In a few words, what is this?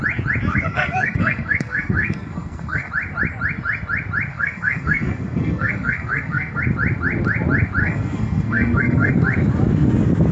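car alarm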